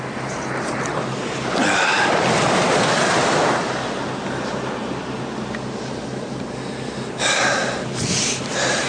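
Sea waves washing on a beach, with wind on the microphone; the surf swells louder twice, about two seconds in and again near the end.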